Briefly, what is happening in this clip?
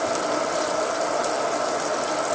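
Water running steadily from a tap in a constant stream, an even splashing hiss.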